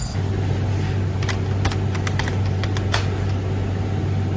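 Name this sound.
room tone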